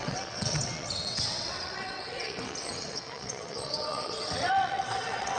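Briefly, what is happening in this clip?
Indoor basketball game sounds echoing in a large gym: a basketball bouncing on the hardwood floor, voices calling out, and sneakers squeaking.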